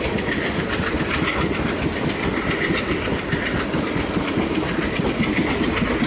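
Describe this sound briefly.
Running noise of a moving express train's ICF coaches: wheels clattering on the rails over a steady, loud rumble.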